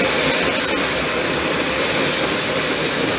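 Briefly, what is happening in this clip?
Small 1920 steam switcher locomotive running along the line, heard from its front pilot: a steady hiss of steam over the rush of the moving engine, easing off slightly in loudness.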